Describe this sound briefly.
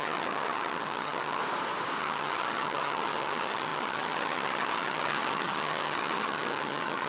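Strong wind rushing steadily through the treetops as a continuous hiss, swelling slightly now and then.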